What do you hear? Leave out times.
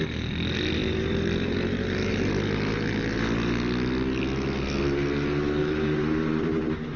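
Honda CG 160 Titan's single-cylinder four-stroke engine under way. Its pitch climbs as it accelerates and drops back at gear changes, several times over.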